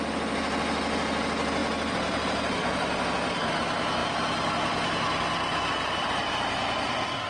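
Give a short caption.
MAN marine diesel engine running on a test stand.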